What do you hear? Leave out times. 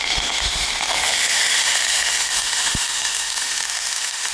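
Ingredients for paneer bhurji frying in a pan.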